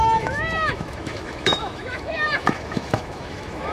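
Sharp cracks of field hockey sticks striking the ball on an artificial turf pitch: three hits, the loudest about two and a half seconds in, with players shouting calls around them.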